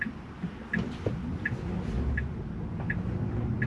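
Tesla turn-signal indicator ticking evenly, six ticks about three-quarters of a second apart, over low cabin and road noise that rises slightly as the car pulls away and turns.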